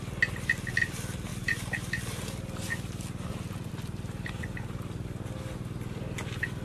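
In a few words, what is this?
birds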